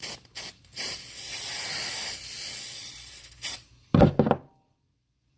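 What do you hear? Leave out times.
A few clicks and taps.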